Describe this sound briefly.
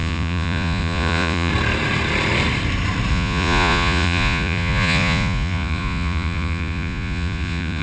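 Quad bike (ATV) engines running, heard from a camera mounted on one of the quads: a steady engine drone.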